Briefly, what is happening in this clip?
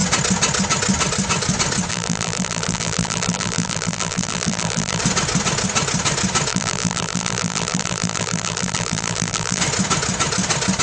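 1907 Waterous fire engine's 16 hp gasoline engine running steadily under load, driving its pump as it throws water, with a fast, even beat.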